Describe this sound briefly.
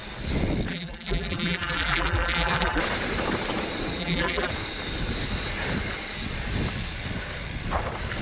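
Mountain bike riding down a loose dirt trail: tyres crunching over dirt and rocks, with the bike knocking and rattling over bumps.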